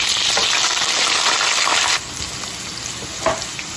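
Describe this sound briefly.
Chopped onions and seasoning sizzling as they fry in hot oil in a pot.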